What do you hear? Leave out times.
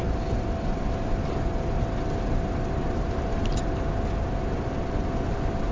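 Steady room noise with a constant low hum running under it, broken by a few short, sharp clicks.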